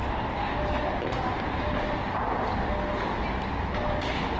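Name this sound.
pad strikes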